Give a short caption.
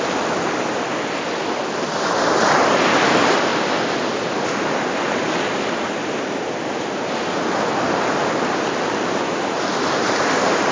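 Gulf of Mexico surf breaking on the shore.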